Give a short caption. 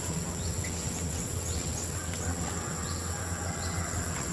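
Steady chorus of insects, a constant high-pitched trill over a low hum.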